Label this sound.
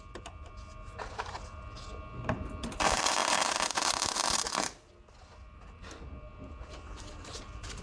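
welder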